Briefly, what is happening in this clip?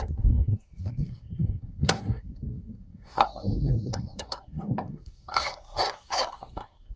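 Socket ratchet working the bolts of a motorcycle fuel pump retaining plate, with hand and tool noise on the steel tank.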